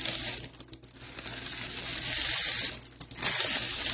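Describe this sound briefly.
White tissue paper crinkling and rustling as hands press and smooth it flat. It makes a continuous soft, hissy rustle.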